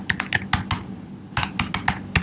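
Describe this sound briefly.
Keystrokes on a computer keyboard typing out an email address, in three quick runs of sharp clicks.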